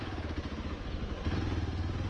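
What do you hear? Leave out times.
Hero XPulse 200 motorcycle's single-cylinder engine running while riding.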